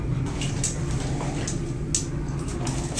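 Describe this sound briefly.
A large dog eating dry kibble from a stainless steel bowl and panting.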